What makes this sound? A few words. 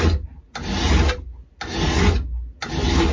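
file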